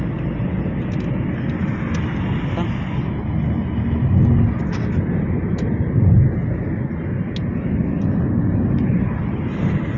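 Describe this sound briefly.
Steady road noise inside a car cabin at highway speed: a low rumble of tyres and wind.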